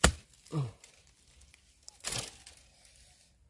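A digging spade chopping into soil and roots to cut out a bamboo shoot. There is one sharp strike, then a short crunching scrape about one and a half seconds in.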